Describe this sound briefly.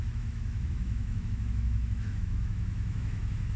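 Narrowboat diesel engine running at low revs, its pitch and loudness stepping up and down several times as the throttle is worked.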